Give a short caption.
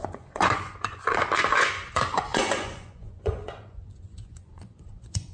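Handling of small plastic containers and items.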